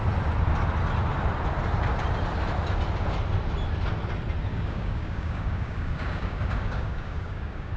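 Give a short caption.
Twin-engine jet airliner, a Japan Airlines Boeing 767, on its takeoff roll at full thrust.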